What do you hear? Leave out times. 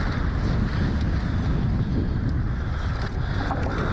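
Wind buffeting the microphone over mountain bike tyres on dry dirt and the rattle of the bike on a fast downhill run.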